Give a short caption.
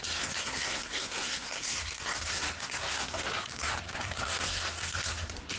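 Gift wrapping paper being handled, folded and crumpled, a steady crinkling with many sharp crackles throughout.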